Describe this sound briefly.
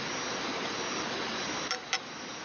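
Wood campfire burning under a simmering pot of soup.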